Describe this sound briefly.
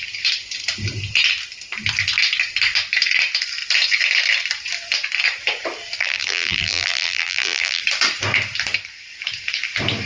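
Mustard and cumin seeds crackling and popping in hot oil in a stainless steel kadai, with a steel spatula scraping the pan.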